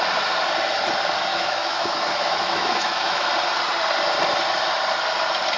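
Steady fan-like whooshing hiss, even in level, with a few faint clicks as plastic parts are lowered into a stainless pot of dye.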